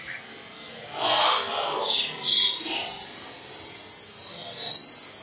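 Baby monkey crying for its mother's milk as it is being weaned. A few short noisy squeaks are followed by two long, high-pitched squeals, each rising and then falling, about three and four and a half seconds in.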